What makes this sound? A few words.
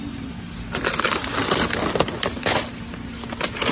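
plastic bag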